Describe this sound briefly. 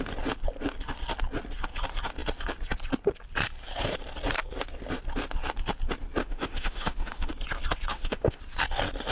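A person biting into and chewing hard frozen cubes from an ice cube tray, close to the microphone: a dense, irregular run of crisp cracks and crunches.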